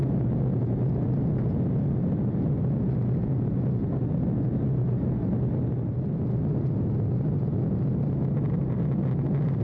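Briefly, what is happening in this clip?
Steady in-flight cabin drone of an Airbus A340-300, the low hum of its four engines and the airflow.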